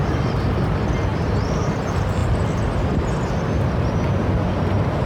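Outdoor ambience: a steady low rumble with faint, high-pitched bird chirps every second or so.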